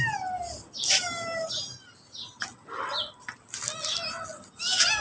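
Cats and kittens meowing, about half a dozen short, high calls from more than one animal. They are hungry cats following someone towards food.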